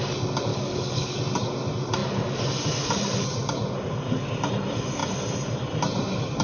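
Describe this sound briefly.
Narrow-gauge steam locomotive moving slowly with its cylinder drain cocks open.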